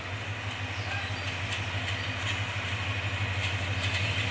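Metre-gauge diesel-electric locomotive approaching slowly at the head of a passenger train, its engine running with a low, pulsing drone that grows louder as it nears.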